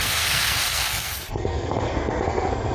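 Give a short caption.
Thousands of safety matches igniting in a chain reaction and burning together.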